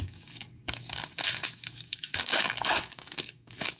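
The plastic-foil wrapper of a 2019 Donruss Optic football trading-card pack being torn open and crinkled by hand, in several short rips and rustles.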